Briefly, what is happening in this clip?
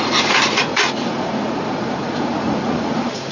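Scallion bread sticks deep-frying in a wok of hot oil, a steady sizzle, with frequent sharp clinks of metal tongs and spatula against the wok and the steel tray as the sticks are turned and lifted out.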